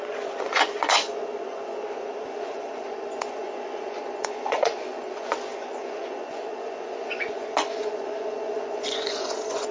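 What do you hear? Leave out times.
Small handling noises of metal razor blades and wires: a few sharp clicks.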